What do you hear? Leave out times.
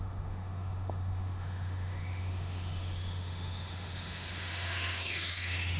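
Electric RC car (Kyosho Fazer Mk2) speeding toward the camera.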